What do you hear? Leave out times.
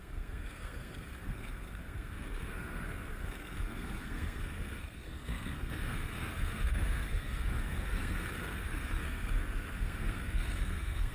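Wind buffeting a moving action camera's microphone as it goes downhill on a ski slope, with the hiss of sliding over packed snow.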